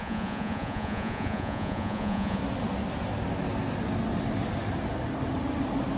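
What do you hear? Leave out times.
Cars passing on a rain-wet street, their tyres hissing on the wet road over a steady hiss of falling rain.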